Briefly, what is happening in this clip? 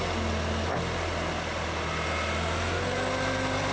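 Bobcat compact track loader's diesel engine running steadily as the machine drives forward, with a thin whine above the engine hum.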